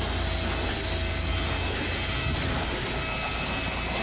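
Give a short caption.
15 hp Pattin Bros. Ekonomy stationary gas engine running.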